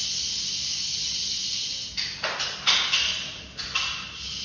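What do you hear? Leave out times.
Small electric motor and plastic gearbox of a Shell Motorsport Nissan Formula E toy RC car whirring as it drives across a tile floor.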